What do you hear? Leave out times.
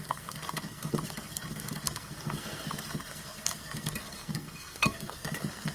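Steaks sizzling on a cast-iron grill.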